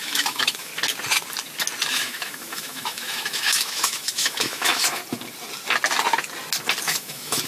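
Irregular light clicks and scratchy rustles of hands untangling the orange cable of Veho Z-1 earbuds and handling its clear plastic packaging, with a few sharper ticks.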